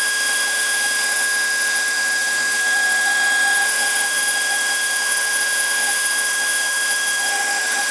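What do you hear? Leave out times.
Jet wood lathe running steadily, its motor giving a constant high whine over a hiss as it spins a wooden needlefish lure blank.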